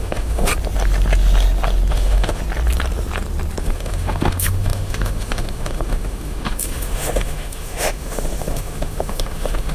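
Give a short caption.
Close-miked eating: biting into and chewing a soft cream-filled crepe roll studded with chocolate cookie crumbs, wet mouth sounds with many small sharp crunches and clicks.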